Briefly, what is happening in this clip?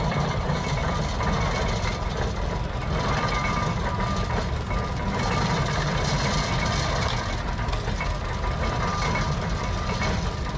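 Antique belt-driven stationary hay baler running while being fed hay, together with its drive engine working steadily. The sound is a dense, even mechanical rumble with a faint steady whine.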